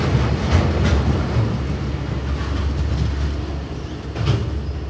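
Container wagons of an intermodal freight train rolling past: a low rumble of wheels on rail that fades as the last wagons move away, with a few sharp wheel clacks.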